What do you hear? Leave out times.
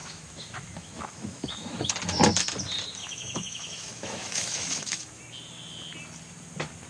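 A plastic kayak being handled.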